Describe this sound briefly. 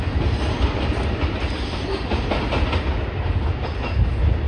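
Chuo Rapid Line E233 series electric commuter train running away along the track.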